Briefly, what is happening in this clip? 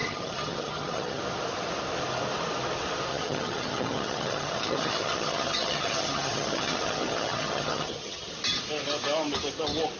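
Pork sizzling as it is stir-fried in a very hot wok, with a spatula scraping and clacking against the steel wok many times.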